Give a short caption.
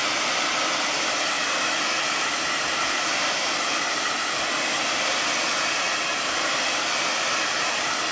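Handheld hair dryer blowing steadily at a constant level, drying wet acrylic ink on a paper page.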